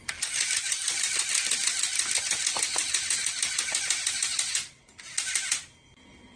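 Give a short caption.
LEGO MP5 toy gun firing full auto.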